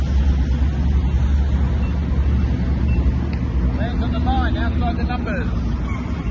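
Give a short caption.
Wind rumbling on the microphone throughout.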